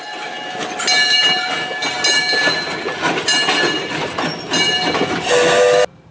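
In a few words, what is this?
steam locomotive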